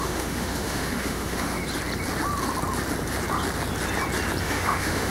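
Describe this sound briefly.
A bird calling over faint outdoor background.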